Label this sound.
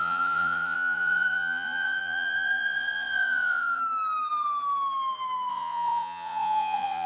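siren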